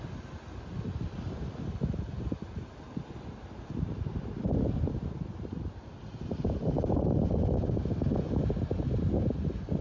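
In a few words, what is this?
wind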